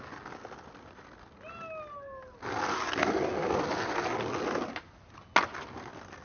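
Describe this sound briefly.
Skateboard wheels rolling over concrete and asphalt in several separate runs, broken by sharp clacks of the board popping and landing.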